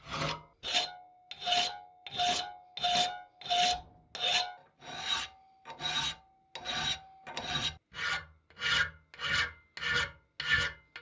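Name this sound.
metal file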